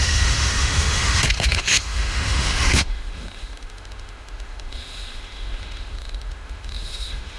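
Wind buffeting the camera microphone, with a few sharp knocks about a second and a half to three seconds in as the camera and rod are handled. After that the wind noise drops and faint rapid ticking is left.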